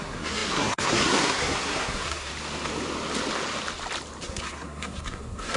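Gulf of Mexico waves breaking and washing up the beach: the surf swells about half a second in, peaks for a second or so, then fades away.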